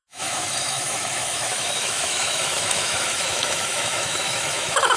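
Steady hiss of a pot of chicken simmering over an open wood fire, steam and fire together. Near the end comes a short, loud burst of rapid clicking.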